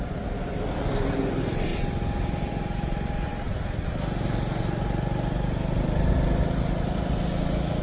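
Motorcycle engine running steadily while riding along a road, its low note mixed with a steady rush of wind and road noise.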